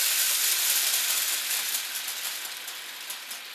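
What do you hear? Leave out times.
LEGO particle accelerator running: the motor-driven, geared-up wheels whirr as small LEGO balls rattle around the plastic train-rail ring, a dense mechanical clatter.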